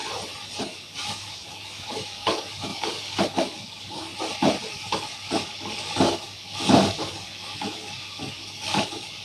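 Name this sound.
spatula stirring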